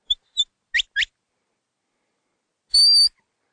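Stockdog handler's whistle commands to a herding dog: two short high chirps, then two quick rising whistles about a second in, and one held high whistle about three seconds in.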